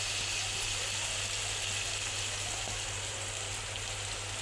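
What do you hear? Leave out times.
Hot oil sizzling steadily in a steel pot as washed rice is tipped in onto browned masala, with a few light knocks of the bowl and spoon against the pot.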